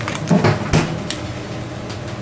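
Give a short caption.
Irregular knocks and clinks of kitchen pots, lids and tableware as food is served from a tagine and a clay rice pot, with a plastic rice paddle working the rice.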